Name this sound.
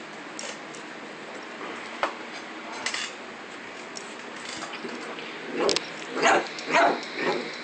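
dog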